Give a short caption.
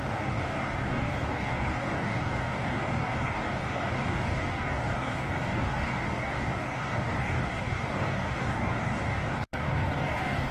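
Heavy truck engine running steadily, a continuous low rumble with a faint constant whine above it.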